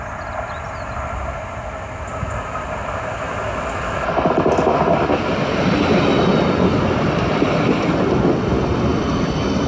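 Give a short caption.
CAF Urbos 100 tram approaching along the track and passing close by, its wheels running on the rails.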